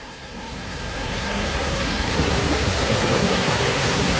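Steady rushing water, like a stream or small waterfall, fading in over the first couple of seconds.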